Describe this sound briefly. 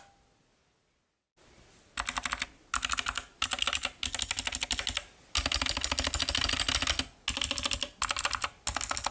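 Typing on a Skyloong SK64 60% keyboard with its stock keycaps and clicky optical blue switches: a dense, fast stream of key clacks.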